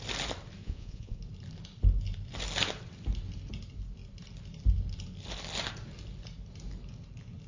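A deck of cards being shuffled by hand: three short swishes of the cards about three seconds apart, with two low thumps in between.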